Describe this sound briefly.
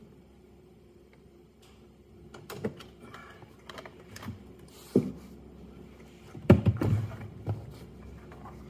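Hands working on a car's plastic center console with a screwdriver: scattered clicks, taps and knocks of plastic trim and tool.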